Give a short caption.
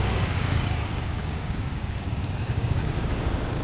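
Street traffic noise dominated by motorcycle and scooter engines running nearby, a steady low rumble.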